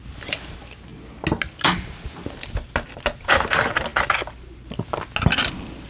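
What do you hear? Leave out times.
Close-miked chewing and mouth sounds of eating steamed clams and other shellfish, with irregular clicks of metal tongs and kitchen scissors against shells.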